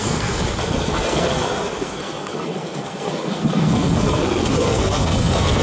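Strong wind buffeting the microphone over waves splashing and washing against shoreline boulders. The wind rumble eases for a couple of seconds midway, then gusts up again.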